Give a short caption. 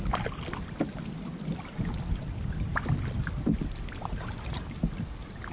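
Kayak paddling: water splashing and lapping around an Oru folding kayak's plastic hull, with a few sharp knocks.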